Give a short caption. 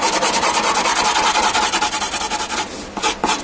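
Wooden pencil scratching on paper in quick back-and-forth hatching strokes.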